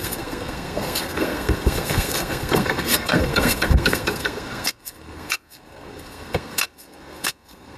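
Small sledge hammer striking to seat a restored axe head onto a new wooden handle. Handling and rustling first, then a low thump, then about six sharp knocks roughly a second apart.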